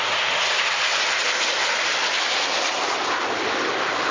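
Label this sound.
jet aircraft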